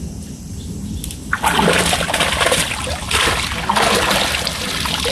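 Water splashing and streaming off a cast net as it is hauled up out of a pond, starting about one and a half seconds in and coming in several surges.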